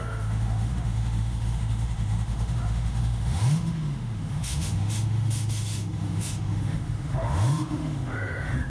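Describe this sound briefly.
Engine of a big-wheeled 1970s Chevrolet convertible donk idling at the drag-strip start line.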